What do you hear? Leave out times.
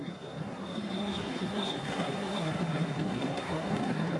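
Ridable miniature train rolling on its track, its wheels running on the steel rails.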